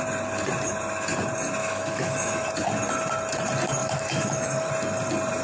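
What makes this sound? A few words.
lid tapping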